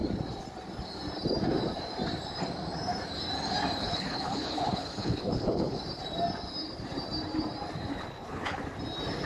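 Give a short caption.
Hyundai crawler excavator at work: its engine runs under a high metallic squeal, with clanks and knocks of metal on rock.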